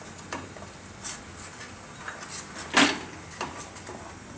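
A spatula clinking and scraping against a kadai while a yogurt curry is stirred: a few separate clicks, the loudest about three seconds in.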